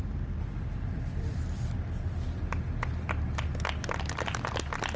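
Audience applause starting: a few scattered hand claps about halfway through that quickly build into denser clapping, over a steady low rumble.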